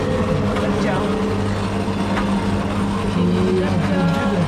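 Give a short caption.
Indistinct chatter of several people's voices, with no clear words, over a steady low hum.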